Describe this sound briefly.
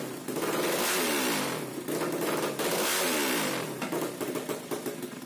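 Yamaha Jupiter drag bike's bored-out 200cc carburetted four-stroke engine revved hard again and again through a new racing exhaust. It is loud, rising and falling back between throttle blips.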